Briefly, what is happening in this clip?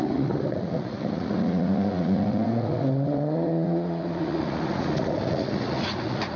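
Maserati GranTurismo S's 4.7-litre V8 revving as it accelerates, its loud engine note climbing and dropping several times through the gears.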